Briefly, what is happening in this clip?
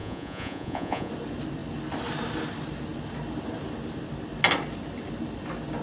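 Burgers sizzling on a propane gas grill under a steady hiss, with scattered clanks and scrapes of metal on the grill.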